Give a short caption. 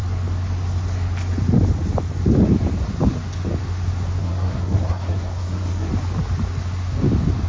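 MBTA F40PH-3C diesel locomotive, an EMD 16-cylinder two-stroke, idling steadily with the train standing, a constant low drone.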